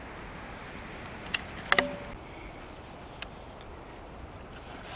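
Steady low hiss of background noise, with a few brief sharp clicks about one and a half to two seconds in and another faint one later.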